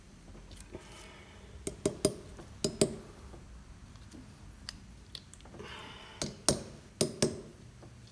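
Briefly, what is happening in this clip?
Metal hand tools clicking and knocking against the steel bolts of a motorcycle brake disc: scattered sharp taps.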